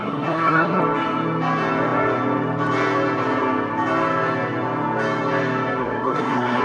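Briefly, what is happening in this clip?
Partial peal of five church bells ringing together: bells 1, 2, 3, 4 and 6, tuned a0, h0, cis', e' and a'. The four largest were cast by Pfundner in 1961.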